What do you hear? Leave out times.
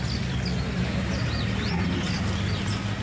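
Small birds chirping repeatedly over a steady low motor hum.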